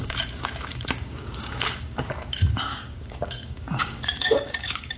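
Close-miked eating sounds: chewing with many small wet clicks, then sips of water from a stemmed glass, with light clinks of glass and tableware.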